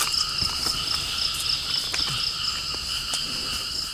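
A chorus of crickets and other insects chirring steadily in several high pitches, one of them pulsing a few times a second, with a few light clicks.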